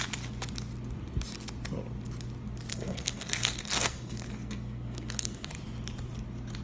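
Foil Pokémon TCG booster pack wrapper crinkling as it is handled, in several short crackles, the loudest a little past halfway.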